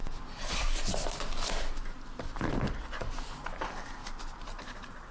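Plastic shrink-wrap film being slit with a knife and torn off a small cardboard box by hand, with irregular crinkling and crackling and a few sharp ticks.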